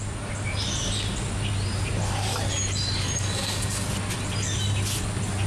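Wild songbirds chirping in short, scattered high notes over a steady low rumble.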